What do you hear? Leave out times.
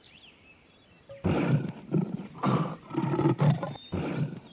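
Lion roaring.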